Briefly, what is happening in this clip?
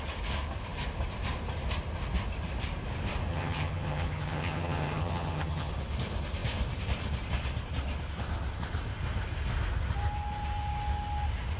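Freight train hauled by a VL8m electric locomotive passing close by: a deep, continuous rumble with clickety-clack of wheels over the rail joints.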